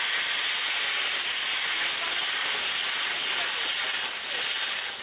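Ground-firework spark fountains burning with a loud, steady hiss that cuts off abruptly near the end, typical of the gerbs on a Maltese firework wheel.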